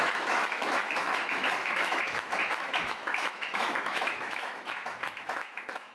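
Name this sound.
applause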